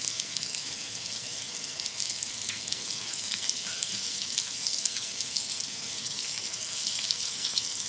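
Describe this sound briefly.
Egg-battered cauliflower florets frying in shallow oil in a pan: a steady sizzle with fine crackling.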